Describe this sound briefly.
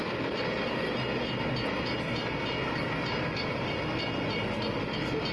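Recorded train sound played loud over an arena's PA: a train running steadily, a dense rumble with a faint clickety-clack of wheels.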